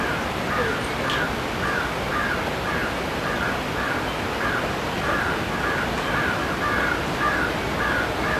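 A bird calling faintly and over and over, short calls about twice a second at a steady pace.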